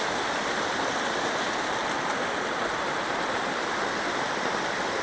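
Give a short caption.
Steady rush of running water, an even hiss that holds at one level throughout.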